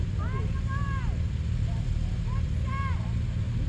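Several motorcycles idling together at a start line, a steady low rumble, with a voice calling out twice over the engines.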